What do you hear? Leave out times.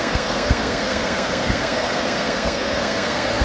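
Steady rain with scattered raindrop taps over the rush of a river in spate.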